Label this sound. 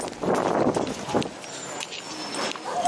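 footsteps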